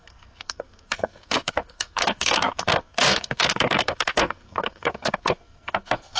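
Stiff plastic action-figure packaging crackling and crinkling as it is handled and pulled apart: an irregular run of sharp cracks, densest and loudest in the middle.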